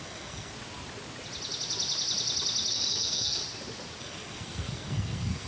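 A high, rapid trill lasting about two seconds, starting a second in, over a steady outdoor hiss. Low rumbling bumps come near the end.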